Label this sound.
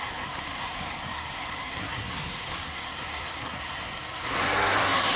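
truck engine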